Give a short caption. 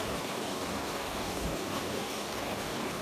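Heavy rain coming down hard, a loud, dense, steady hiss of drops.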